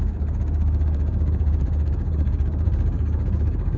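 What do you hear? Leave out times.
Loud, steady cabin drone of an SUV cruising at about 75 mph on the highway: a deep low rumble of road and engine noise with no let-up. The vehicle is being driven on bent frame rails and improperly welded structural supports left by a faulty collision repair.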